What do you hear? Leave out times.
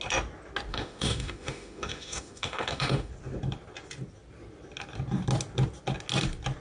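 Plastic LEGO bricks and plates handled on a tabletop: irregular clicks and taps as pieces are picked up, set down and pressed together, with a few short bouts of rattling as loose pieces are moved about, and quiet gaps between.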